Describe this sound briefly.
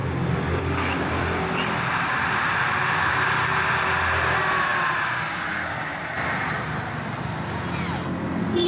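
Corded electric drill spinning a motorcycle engine valve against its seat to lap it.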